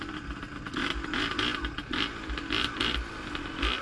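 Yamaha DT 180's single-cylinder two-stroke engine running at low revs in slow traffic, its pitch wavering slightly up and down with the throttle.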